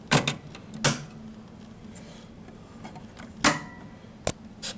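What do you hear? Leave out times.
Scattered clicks, taps and scrapes of a handheld camera being moved and handled.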